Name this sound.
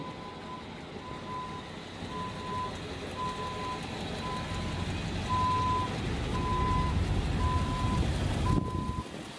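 truck engine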